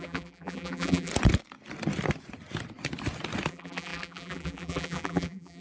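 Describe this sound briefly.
Paper wrapping being torn and crumpled by hand as a box is unwrapped: irregular crinkling and tearing with short pauses in between.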